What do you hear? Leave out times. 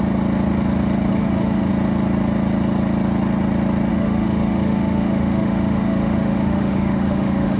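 Small portable gasoline generator running steadily with a constant engine hum, powering an electric vaporizer wand used to treat beehives for mites.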